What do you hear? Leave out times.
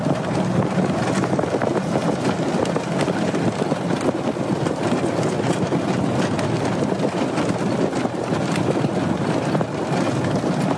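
Steady drone of a vehicle driving along a gravel lane: engine and tyre noise mixed with wind buffeting the microphone.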